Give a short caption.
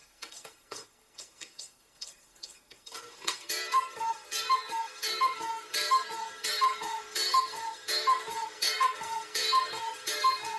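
Mechanical cuckoo clock ticking steadily.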